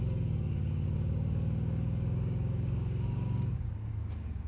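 C4 Corvette's V8 engine pulling under throttle, heard from inside the cabin, its pitch dropping about four seconds in.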